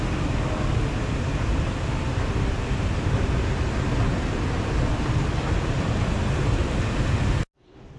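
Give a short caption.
Escalator running: a steady low rumble and hiss.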